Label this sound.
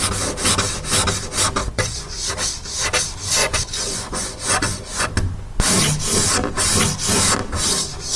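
charcoal drawing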